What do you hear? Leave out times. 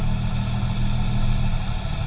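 Toyota 2JZ straight-six with a T78 turbo in a Nissan Silvia S15 idling, heard from inside the cabin; the note stays level with small swells and dips, without revving.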